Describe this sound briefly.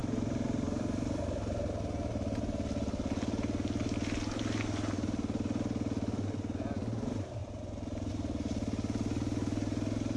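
Honda XR dirt bike's single-cylinder four-stroke engine running steadily under load while climbing a muddy trail.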